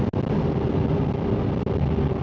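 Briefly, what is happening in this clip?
Downtown Line MRT train running through a tunnel, heard from inside the carriage: a loud, steady rumble with a faint steady whine.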